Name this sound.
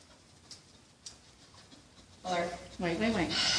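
voice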